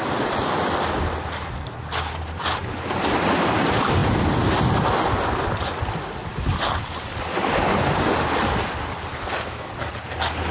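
Small waves breaking and washing up a pebble beach, swelling and fading every few seconds, with wind buffeting the microphone and a few sharp clicks.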